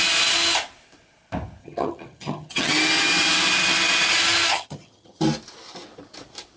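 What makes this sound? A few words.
cordless drill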